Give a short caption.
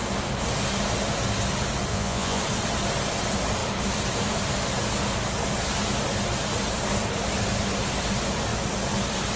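Automatic spray-painting line running: a steady hiss of the two reciprocator-mounted spray guns atomising paint, over a constant low hum of the booth's machinery.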